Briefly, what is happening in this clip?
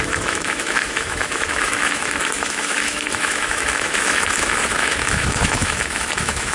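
Electric unicycle tyre rolling over a dirt and leaf-littered trail: a steady crackle of many small ticks and pops from grit and twigs.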